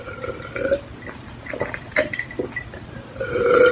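A person drinking iced coffee in gulps and swallows, faint, with a sharp click about two seconds in and a louder throaty gulp near the end.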